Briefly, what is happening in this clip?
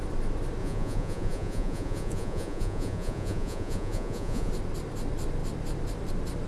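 Graphite pencil scratching steadily across drawing paper in continuous shading strokes, over a steady low hum.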